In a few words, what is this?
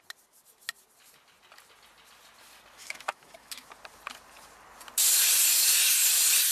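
spray wand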